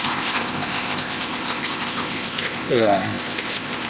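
Heavy rain falling, a steady even hiss throughout. A voice calls out briefly about three seconds in.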